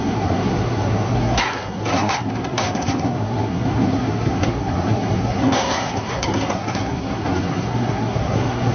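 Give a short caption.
Industrial stainless-steel apple washing machine running: a large spiral screw drives the apples through the water sprays with a steady low hum and spray noise. A few short clattering knocks come from apples tumbling onto the steel.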